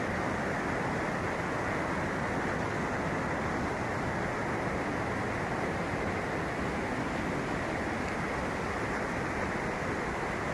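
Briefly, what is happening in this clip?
Rain-swollen river in flood, muddy water rushing steadily over rocks in rapids.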